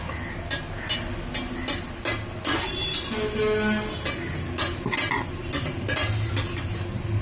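A long metal spoon stirring cooked prawns in ghee inside a metal pressure cooker pot, with a run of irregular clinks and scrapes against the pot.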